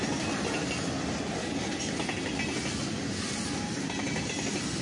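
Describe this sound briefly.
Norfolk Southern mixed freight train's cars (covered hoppers, boxcars, tank cars) rolling past close by: a steady, unbroken noise of steel wheels on the rail.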